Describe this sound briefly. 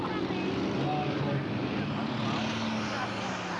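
Diesel pulling tractor at full throttle under heavy load, pulling a weight sled down the track, with a loud, steady engine note.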